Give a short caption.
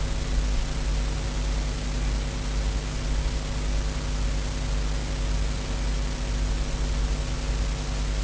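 Steady hiss with a low hum underneath and a faint high whine, unchanging throughout: the background noise of the recording.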